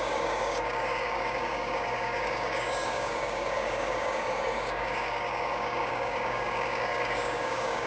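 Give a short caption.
Benchtop belt-and-disc sander running steadily while a wooden spatula is pressed against the moving sanding belt, the wood rasping on the abrasive as it is taken down.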